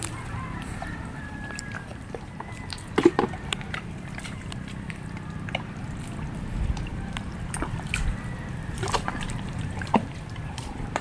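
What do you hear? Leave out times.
Boots and a gloved hand working in wet mangrove mud: faint squelching and sloshing with scattered sharp little clicks and pops.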